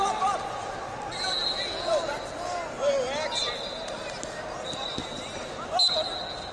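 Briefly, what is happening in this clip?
Wrestling hall din: many short, shrill referee whistle blasts from mats around the hall, over coaches and spectators shouting, with a few sharp thuds on the mats.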